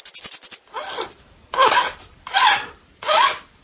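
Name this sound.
hand file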